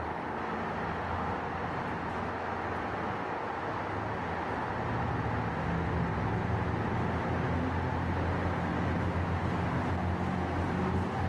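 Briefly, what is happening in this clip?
Diesel railcar engines at a station: a steady low engine rumble.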